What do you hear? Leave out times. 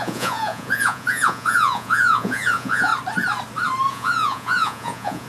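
English springer spaniel puppies whimpering and whining.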